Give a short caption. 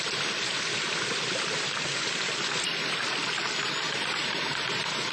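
Steady rush of a nearby forest stream.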